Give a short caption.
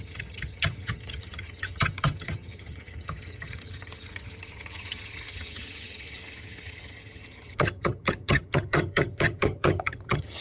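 Food frying in a hot pan.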